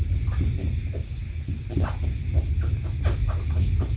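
Dry-erase marker writing on a whiteboard: a run of short, scratchy strokes, over a low steady hum.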